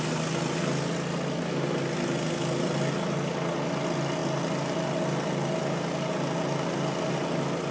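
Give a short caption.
Stump grinder's engine running steadily under load while its cutter wheel grinds a stump.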